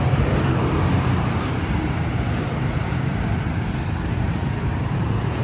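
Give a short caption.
Road traffic: cars and motorcycles running and passing on a city street, with a steady low engine hum.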